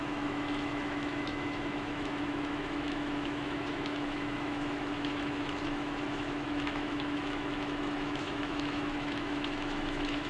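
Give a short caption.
Steady hum of an induction cooktop's cooling fan, with a faint crackle from bitter gourd slices cooking in the pan.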